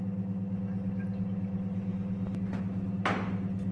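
Steady low hum of a biosafety cabinet's blower fan, with a short swish a little over three seconds in.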